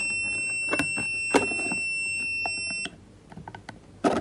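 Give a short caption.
The smart fridge's alarm buzzer sounds a steady high beep-tone.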